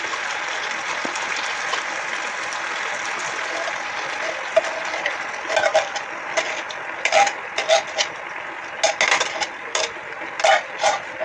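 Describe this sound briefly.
Food frying in a pan with a steady hiss.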